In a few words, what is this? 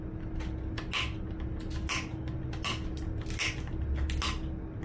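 wire cutters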